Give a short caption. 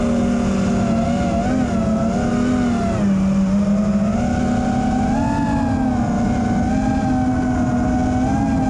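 Armattan Rooster FPV quadcopter's brushless motors and propellers whining in flight, heard from its onboard camera, the pitch shifting with throttle.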